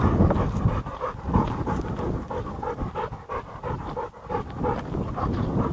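A dog panting hard and quickly at close range, in a quick even rhythm, to cool off in the heat.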